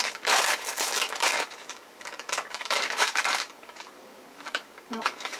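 Plastic candy packaging crinkling as it is handled, in two loud bursts during the first few seconds, then a few faint rustles and ticks.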